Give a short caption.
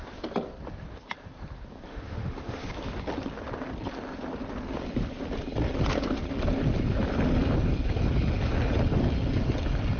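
Mountain bike riding on a trail: wind buffeting the microphone over the rumble of tyres rolling on rough ground, with scattered clicks and rattles from the bike.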